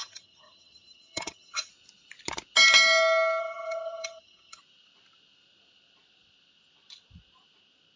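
Clicks and knocks of a cordless drill being handled, then, about three seconds in, a metal object is struck and rings with a bell-like clang that fades over about a second and a half. The drill's motor is not running.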